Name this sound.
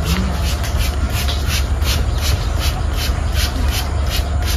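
water spray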